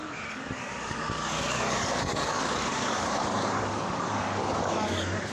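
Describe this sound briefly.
Road traffic.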